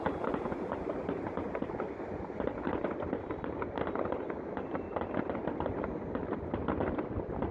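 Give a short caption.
Aerial fireworks display: a dense run of overlapping bangs, pops and crackling shell bursts with hardly a pause.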